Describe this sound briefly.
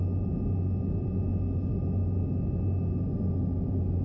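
Steady in-flight cabin noise of a CRJ200 regional jet: a loud, even low rumble of airflow and its rear-mounted GE CF34 turbofans, with a thin steady whine above it.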